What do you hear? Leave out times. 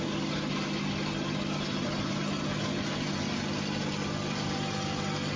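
Aquarium pump humming steadily: a low, even mechanical hum with a faint hiss over it.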